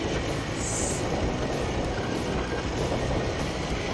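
Small four-wheeler (ATV) riding along a rough dirt trail: steady engine noise mixed with continuous rattling and rumble from the bumpy ground, heard close up from the handlebars.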